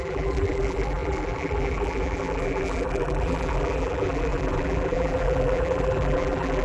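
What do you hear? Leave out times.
Seibu 2000 series electric train pulling away and accelerating, heard from inside the car: the traction motor whine and gear whine rise steadily in pitch over a low running rumble.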